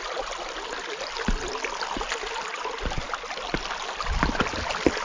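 Creek water running over rocky shallows, a steady rushing hiss, with a few low thumps about one to two seconds apart.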